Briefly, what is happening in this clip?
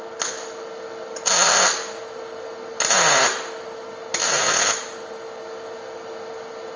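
MIG welder striking short tack welds.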